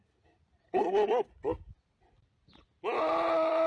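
Goat bleating: a call about a second in, a short one just after it, then one long, loud bleat from about three seconds in, held at a steady pitch for over a second.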